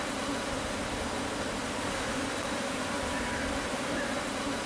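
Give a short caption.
A swarm of honey bees buzzing in a steady hum as the colony flies in and settles on the sack holding their queen.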